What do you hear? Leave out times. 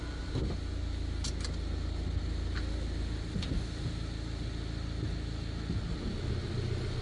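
VW Caddy van driving, heard from inside the cab: a steady low engine and road rumble that swells and eases a little.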